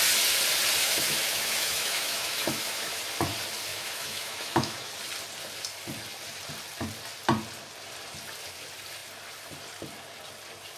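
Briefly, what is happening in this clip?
Onion-tomato masala sizzling in a nonstick wok, with a few taps of a wooden spatula on the pan.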